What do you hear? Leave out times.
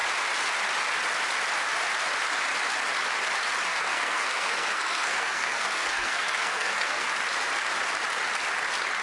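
Audience applauding, a long, steady round of clapping.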